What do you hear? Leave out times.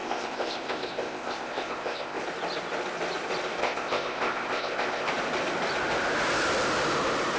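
Zillertalbahn narrow-gauge 0-6-2 tank steam locomotive running at speed with its train, its exhaust and running noise heard from a vehicle travelling alongside, over steady road and wind noise.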